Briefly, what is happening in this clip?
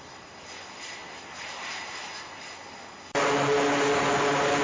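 Jet aircraft engines running on an aircraft carrier's flight deck.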